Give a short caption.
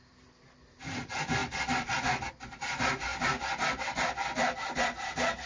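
Wood being sawn by hand in a run of quick, even strokes.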